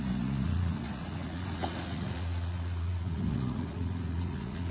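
Nissan Patrol SUV engine pulling through deep muddy water, its revs rising and falling twice. There is one short knock about two seconds in.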